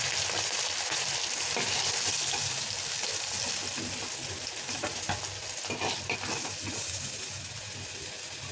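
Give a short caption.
Catla fish pieces sizzling in hot oil in an iron karahi, with scrapes and taps of a metal spatula and knife as the pieces are turned and lifted out. The sizzling gradually dies down as the fish comes out of the pan.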